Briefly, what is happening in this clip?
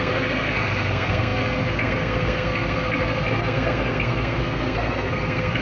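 Diesel engines of a Mitsubishi Fuso Canter dump truck and an excavator idling steadily: a low, even throb with a faint steady whine and a few light knocks.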